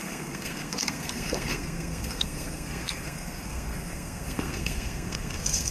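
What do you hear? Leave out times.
A baitcasting rod and reel being cast and reeled in: a few short, sharp clicks over a low, steady rumble of wind on the microphone.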